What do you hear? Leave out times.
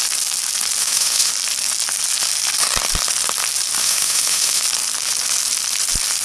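Ribeye steak frying in a hot pan: a steady sizzle with dense crackling of spitting fat.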